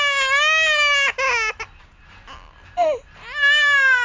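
A toddler crying loudly: a long wail, a short sob after it, a lull of about a second, then a brief cry and another long wail near the end.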